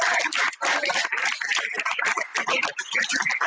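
Audience clapping: many quick, irregular hand claps.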